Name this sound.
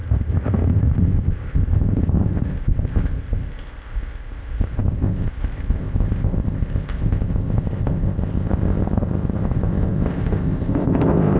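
wind noise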